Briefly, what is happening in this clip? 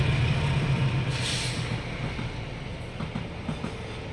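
Long passenger train passing close by.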